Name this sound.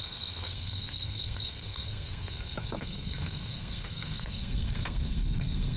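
cricket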